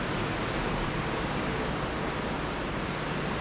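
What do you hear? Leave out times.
Ocean surf and wind: a loud, steady, even rushing noise, with a low steady hum underneath.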